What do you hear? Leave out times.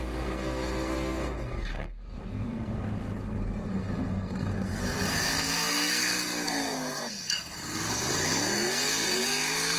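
Drag race car engines revving hard during burnouts.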